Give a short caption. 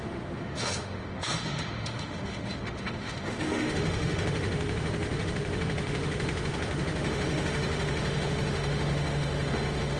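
Multi-needle quilting machine running with a steady mechanical drone and hum.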